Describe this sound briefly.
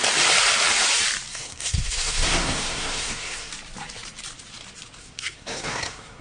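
Hockey trading cards and foil pack wrappers handled on a table: scattered light clicks and taps of cards.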